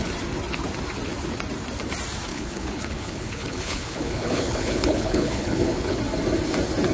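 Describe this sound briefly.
Stir-frying in a street-stall wok: the steady roar of a gas wok burner, with sizzling and the clink and scrape of a metal spatula against the wok.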